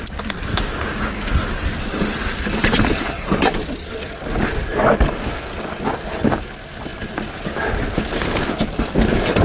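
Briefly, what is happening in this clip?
Mountain bike (Ibis Ripmo AF) riding over rocky dirt singletrack: tyre noise on dirt and rock with repeated sharp knocks and rattles from the bike, over a low wind rumble on the microphone.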